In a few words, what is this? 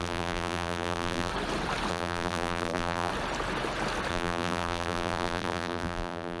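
water splashing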